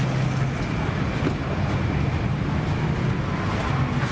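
Steady low rumble of road traffic and running engines, with a few faint clicks.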